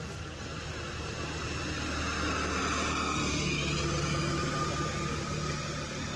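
A motor vehicle passing: engine hum and road noise swell to a peak about three seconds in, then fade.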